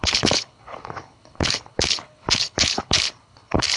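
Typing on a smartphone's on-screen keyboard: a run of about eight sharp taps, irregularly spaced, one for each letter entered.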